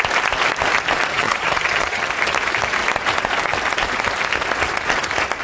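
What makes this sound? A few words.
crowd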